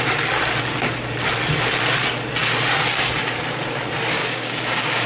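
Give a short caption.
Irregular crinkling, rustling and clicking of kitchen items being handled on a counter, with no steady rhythm.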